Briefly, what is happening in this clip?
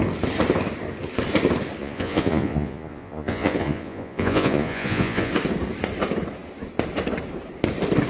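New Year's fireworks going off in many places at once: a dense, unbroken run of overlapping bangs and sharp pops from aerial rockets and firecrackers.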